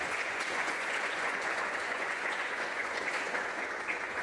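Lecture-hall audience applauding steadily after the talk ends, the clapping thinning out near the end.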